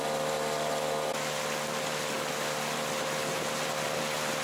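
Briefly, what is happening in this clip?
Mercury 3.3 M two-stroke outboard motor running under way while being run in.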